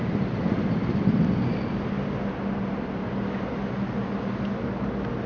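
Steady low hum of a fishing boat's diesel engine as the boat comes in to the quay, over a constant rushing background.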